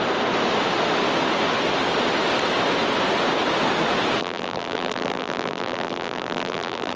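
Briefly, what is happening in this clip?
Steady rushing hiss of the Sankai Falls, a tall mountain waterfall.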